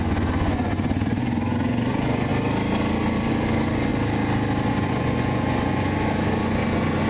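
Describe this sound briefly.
Yamaha Grizzly 700 ATV's single-cylinder engine running steadily while riding a trail, its pitch easing up and down a little with the throttle.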